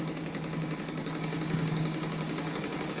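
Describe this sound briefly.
Sewing machine stitching a seam that joins two patchwork squares.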